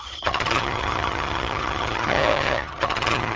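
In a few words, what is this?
engine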